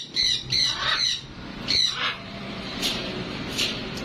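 Blue-and-gold macaw squawking in a run of short, harsh calls, loudest in the first second and a half and again about two seconds in, with fainter calls near the end.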